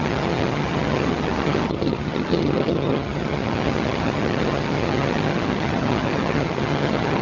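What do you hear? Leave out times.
Floodwater from a sea surge rushing and churning through a harbour and flooded streets.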